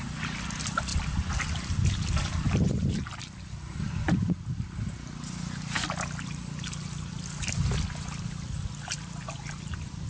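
Shallow muddy water sloshing and splashing as a person wades and gropes through it by hand, with many short splashes over a steady low rumble.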